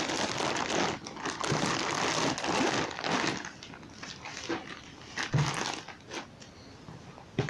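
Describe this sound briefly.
Clear plastic packaging bag crinkling and rustling as it is handled and opened.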